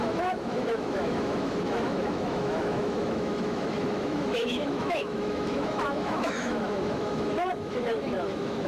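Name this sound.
vehicle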